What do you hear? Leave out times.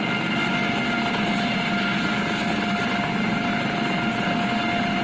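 EMS helicopter running on the ground, its turbine engines and rotor giving a steady, loud drone with a constant high-pitched turbine whine.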